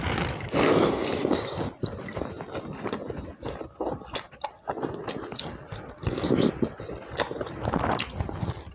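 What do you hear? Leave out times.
A person chewing and biting close to the microphone while eating fried chicken leg pieces and water rice (pakhala bhata) by hand, with many sharp, irregular mouth clicks.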